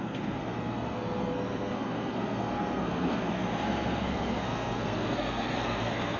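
Articulated city tram rolling slowly past on street track: a steady rumble of wheels and running gear mixed with street traffic noise, and a car driving by near the end.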